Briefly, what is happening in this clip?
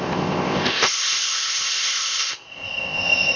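Cylinder film packaging machine working through its cycle.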